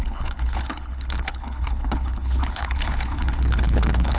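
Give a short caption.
Wind buffeting the microphone of a mountain bike's action camera at speed, with a constant rattle and knocking from the bike and its tyres over a stony trail.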